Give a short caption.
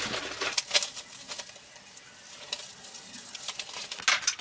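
Scrap steel tubing clinking and clattering on a steel welding table.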